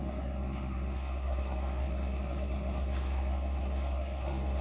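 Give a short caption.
Small petrol outboard motor running steadily with an even, unchanging pitch while under way.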